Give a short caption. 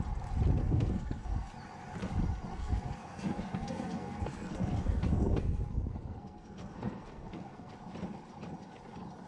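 Makita battery-powered wheelbarrow driving over rough ground.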